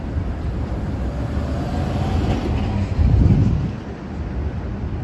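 Streetcar rumbling low and steady, with a louder low surge about three seconds in.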